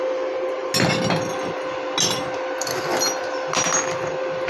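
Sharp metallic clinks of steel angle-bar pieces knocking together as they are handled, five or six separate clinks a second or so apart.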